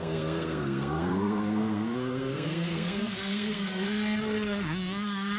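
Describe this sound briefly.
Dirt bike engines revving and shifting, their pitch rising and falling over and over.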